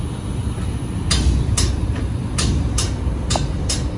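Footsteps crunching on gritty concrete at a walking pace, about two steps a second, starting about a second in, over a steady low rumble.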